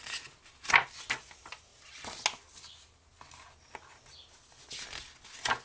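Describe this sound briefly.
Pages of a bound paper book being turned and handled: irregular paper rustles and sharp flicks.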